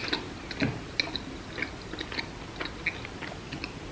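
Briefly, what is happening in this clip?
A person chewing gum close to the microphone: a run of soft, irregular wet mouth clicks and smacks.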